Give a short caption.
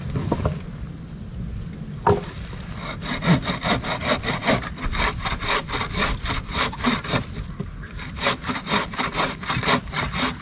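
Wooden-framed bow saw cutting through a log in quick, even back-and-forth rasping strokes.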